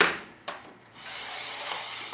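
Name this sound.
scribe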